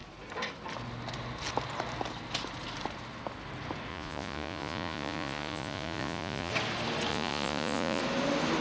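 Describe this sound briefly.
A car engine running and passing on a street.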